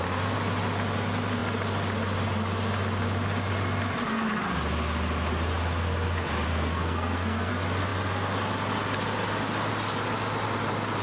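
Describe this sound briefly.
Crawler bulldozer's diesel engine working under load with a deep, steady drone, its revs rising and falling now and then.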